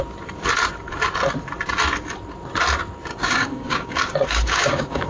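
Crazy 3x3x3 Mercury plastic puzzle cube being turned by hand: an irregular run of about a dozen light clicks as its layers rotate.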